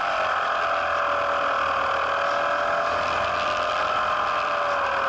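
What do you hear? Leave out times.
Onboard sound of a model T-28 airplane's motor and propeller whining steadily, its pitch drifting slowly up and down with throttle, over wind rushing across the plane.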